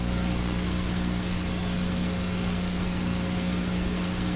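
Steady electrical mains hum with an even hiss beneath it, the background noise of an old TV recording; no other sound.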